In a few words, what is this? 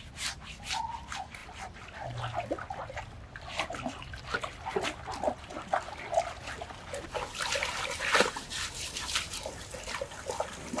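scrubbing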